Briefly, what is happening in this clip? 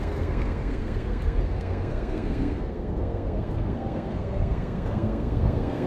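Street traffic.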